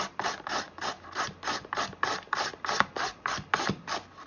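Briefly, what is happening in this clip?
Daikon radish rubbed back and forth on a hand julienne grater.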